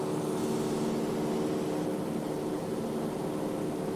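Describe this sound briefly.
Cessna light aircraft's engine and propeller running steadily in flight, one even pitched drone with no change in power.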